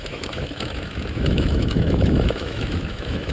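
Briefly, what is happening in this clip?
Mountain bike ridden fast down a leaf-covered dirt singletrack, heard from a chest-mounted GoPro: uneven rolling and rattling noise from the tyres and bike, with occasional sharp knocks.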